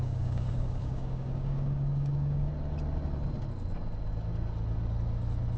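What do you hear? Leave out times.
Peterbilt 379 semi-truck's diesel engine pulling under load as the truck accelerates away from a traffic light, heard from inside the cab.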